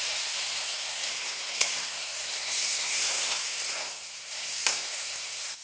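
Water poured into a hot metal kadai of small prawns in tomato masala, sizzling and hissing, while a flat spatula stirs with a few sharp clicks against the pan. The sizzle drops away abruptly near the end.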